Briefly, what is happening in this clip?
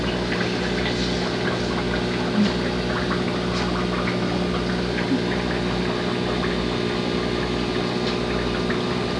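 Turtle-tank water pump running with a steady hum while water trickles and bubbles, with a few faint ticks.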